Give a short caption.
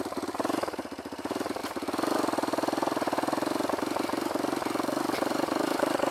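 Dirt bike engine running as the bike is ridden, heard from the rider's position.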